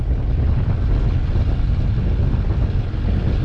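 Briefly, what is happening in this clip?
Vittorazi Moster 185 single-cylinder two-stroke paramotor engine and propeller running steadily in a ground test. Its propeller is mounted on a quick-release hub, and the engine runs with no change noticed.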